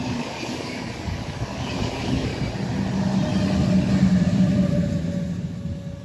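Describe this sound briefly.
Swiss IC2000 double-deck passenger train passing close by: a steady rumble and hiss of wheels on rail.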